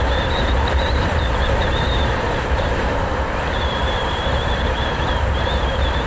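Steady driving noise from a road vehicle on the move: a low rumble with road and wind noise. A thin, wavering high whine comes and goes over it.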